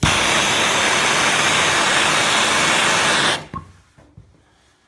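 Hand-held gas soldering torch lit with a click and burning with a steady, loud hiss for about three and a half seconds, then shut off, heating a pipe fitting for soldering.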